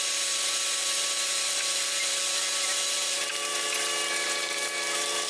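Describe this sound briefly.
Deck machinery on a salmon purse seiner running with a steady mechanical whine as the net is hauled aboard.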